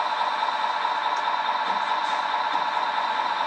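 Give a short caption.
Steady electric whine from the radio-controlled Bruder Scania 8x8 tipper truck's hydraulic system as its dump body is lowered.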